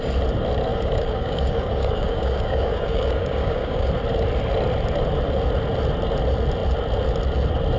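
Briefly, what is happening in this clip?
Steady riding noise of a bicycle moving fast: wind on the microphone and tyre and road rumble.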